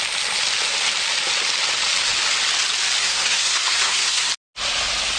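Water from a free-flowing borewell pipe falling and splashing onto gravel and stones: a steady, even splashing hiss like heavy rain. It drops out abruptly for a moment about four and a half seconds in.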